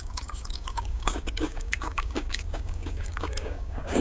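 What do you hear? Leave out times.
Close-miked slurping and wet chewing of glass noodles in sauce, with several louder slurps and many small mouth clicks over a low steady hum.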